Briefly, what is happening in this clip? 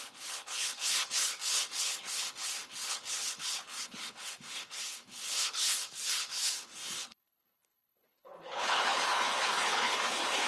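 Sandpaper rubbing on cured body filler on a car bumper.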